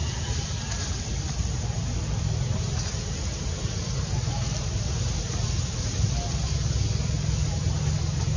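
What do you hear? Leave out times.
Steady background noise.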